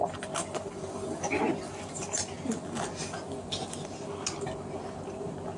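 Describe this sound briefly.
A man biting into and chewing a Nutella-spread orange slice: faint wet mouth sounds with scattered clicks and smacks.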